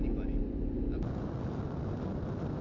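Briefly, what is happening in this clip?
Chevrolet Camaro SS pace car's V8 running steadily at cruising speed with road noise inside the cabin.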